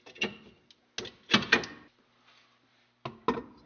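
Metal clunks and knocks of a car's rear wheel and brake parts being fitted back onto the hub, in three short bursts, the loudest about one and a half seconds in.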